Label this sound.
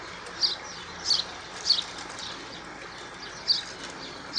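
bird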